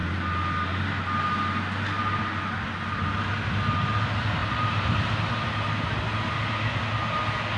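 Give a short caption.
Motor grader's diesel engine running steadily.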